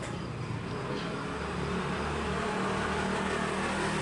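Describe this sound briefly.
A motor vehicle passing on the road.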